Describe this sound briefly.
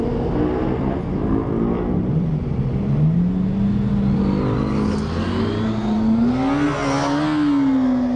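Suzuki GSX-R750 inline-four sport bike engine running at low road speed, its revs repeatedly rising and falling as the throttle opens and closes.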